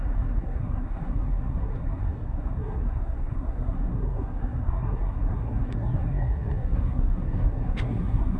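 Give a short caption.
Road and engine noise inside a moving Chevrolet's cab: a steady low rumble with a few faint clicks and rattles.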